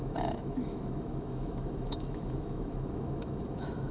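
Steady low hum of a car idling, heard inside the cabin, with a short murmur about half a second in and a few faint clicks later on.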